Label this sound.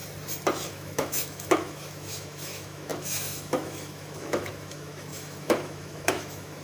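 spoon stirring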